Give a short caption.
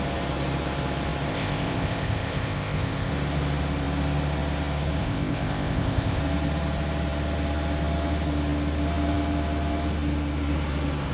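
Steady engine and road noise of a vehicle driving at speed, heard from inside the cabin.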